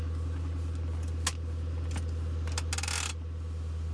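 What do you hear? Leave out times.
A 2008 Ford Mustang GT's 4.6-litre V8 idling steadily, heard from inside the cabin.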